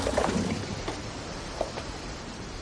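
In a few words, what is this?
water pipes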